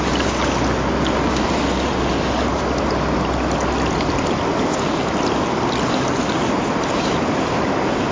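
Steady rushing of a fast-flowing river's current around a wading angler, with wind noise on the microphone. A low rumble underneath drops away about four seconds in.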